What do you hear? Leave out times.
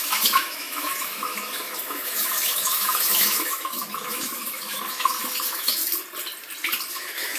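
Bathroom sink tap running, with hands being washed under the stream.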